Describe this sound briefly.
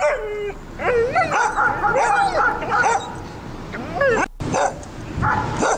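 Dogs barking in rapid, repeated short barks, with recurring stretches of higher, wavering yelps and whines mixed in.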